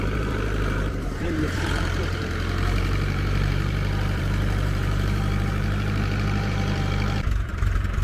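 A vehicle engine running steadily while driving slowly over a rough dirt track. Its note shifts about a second in and turns rougher near the end.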